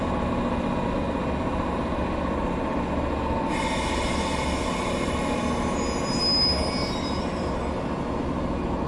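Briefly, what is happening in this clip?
A 485-series train's wheels squeal as it moves slowly along the track, with several high-pitched tones at once.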